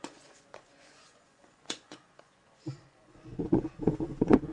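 A hand brushing and rubbing across a marble tabletop. A few light clicks and taps come first, then a dense scratchy rubbing, the loudest part, fills the last second and a half.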